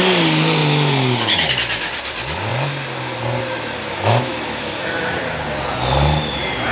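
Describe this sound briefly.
Ford Super Duty diesel pickup pulling the sled at full throttle, its engine note steady but wavering as it hops down the track.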